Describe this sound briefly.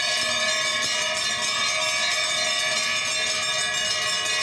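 Temple bells ringing continuously as a dense, steady wash of many ringing tones at one even loudness.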